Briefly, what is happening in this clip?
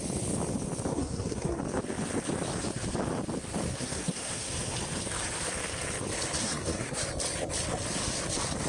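Longboard's urethane wheels rolling fast over rough asphalt, a steady road rumble mixed with wind noise on the microphone.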